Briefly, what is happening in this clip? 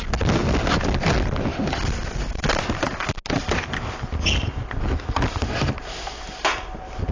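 Handling noise close to the microphone.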